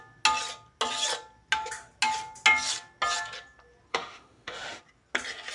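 Spatula stirring peanut sauce in a metal wok: scraping strokes about twice a second, each with a brief ring from the pan, growing softer in the second half.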